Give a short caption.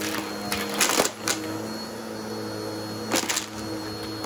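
Bissell CleanView upright vacuum cleaner running steadily on carpet.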